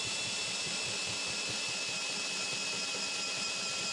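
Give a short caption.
Cordless drill with a step bit boring through a thin metal plate: a few short trigger bursts.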